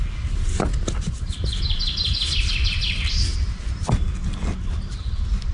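Stones knocking sharply against stones as they are set into a ring, once about half a second in and again about three and a half seconds in. Between the knocks a bird sings a rapid run of high notes.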